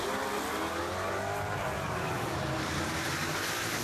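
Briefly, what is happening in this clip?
Mustang V8 engines at a drag strip's starting line: a low rumble.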